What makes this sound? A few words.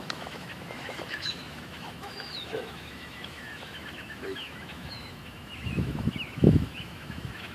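birds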